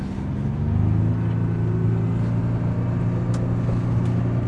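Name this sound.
utility vehicle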